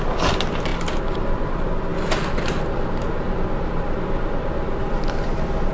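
Steady low background rumble, with a few light crackles of the clear plastic cover film on a diamond painting canvas as it is touched and handled.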